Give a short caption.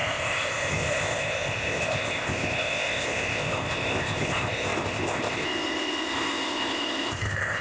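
Electric hand mixer beating eggs and sugar in a glass bowl.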